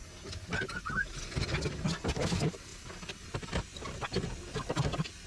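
Irregular clicks, taps and rustles of hands handling wires and small parts in a gas furnace's sheet-metal cabinet.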